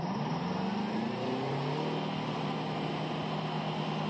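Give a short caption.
Well-service pulling unit's engine revving up in three rising pulls.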